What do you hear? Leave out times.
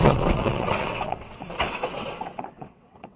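Car road noise.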